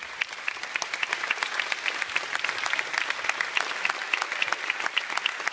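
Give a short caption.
Audience applauding: many people clapping steadily, with some claps close by standing out sharply.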